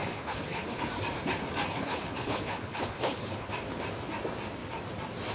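Small dog panting, a quiet run of short breaths a few times a second.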